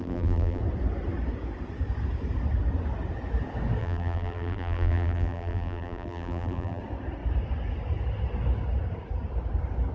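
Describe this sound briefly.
A steady low rumble of outdoor background noise that rises and falls unevenly throughout.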